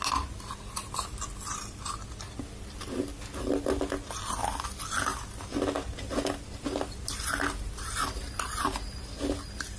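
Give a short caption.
Small clay cup (diya) being bitten and chewed. There are two sharp snaps as pieces break off.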